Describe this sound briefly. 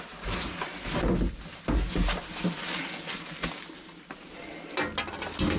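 Cardboard box, packing and a plastic sleeve rustling and crinkling as a boxed air fryer is lifted out and set down, with irregular knocks of the unit against the packaging and hob.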